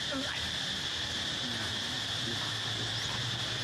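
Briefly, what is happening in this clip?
Steady chorus of forest insects, an even high-pitched drone.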